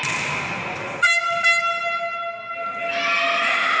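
A loud horn blast starts suddenly about a second in and holds one steady note for nearly two seconds, over the noise of a sports-hall crowd.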